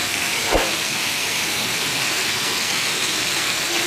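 Waterfall rushing as a steady, loud hiss, with one short thump and a brief falling tone about three-quarters of a second in.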